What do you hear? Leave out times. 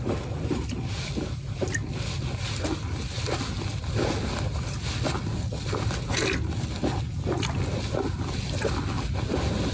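Hand milking a Jersey cow.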